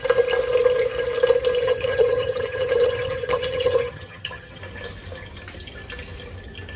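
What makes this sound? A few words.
water dispenser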